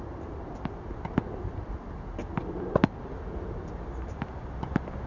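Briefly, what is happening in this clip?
Tennis balls popping off a junior racket and bouncing on a hard court.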